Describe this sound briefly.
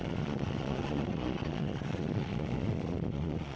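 Boeing 737's turbofan engines running at low taxi power, a steady low rush with a fainter hiss above it.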